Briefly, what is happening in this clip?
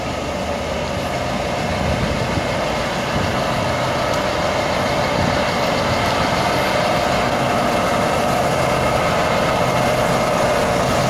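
Engine of a Scania K320IA articulated bus idling steadily, growing louder as the microphone approaches the rear of the bus.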